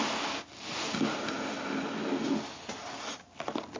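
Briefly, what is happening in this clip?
Kitchen knife sawing through a roll of compressed cotton candy on a wooden cutting board.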